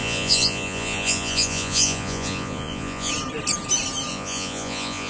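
Hagoromo budgerigars giving a scattered string of short, high chirps and squawks, about eight calls over the few seconds.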